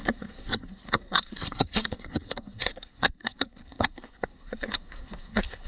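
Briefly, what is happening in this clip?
Rapid, irregular footfalls and thuds of a running Border Collie on the forest floor, heard close up through a camera strapped to the dog, mixed with brushing through moss, twigs and undergrowth.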